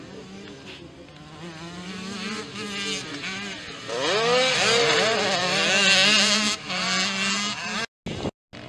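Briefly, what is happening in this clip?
Small-displacement motocross bikes racing past, their engines revving hard with the pitch repeatedly climbing and falling through throttle changes and gear shifts.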